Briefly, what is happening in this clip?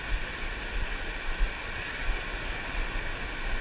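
Ocean surf washing steadily, with gusts of wind buffeting the microphone.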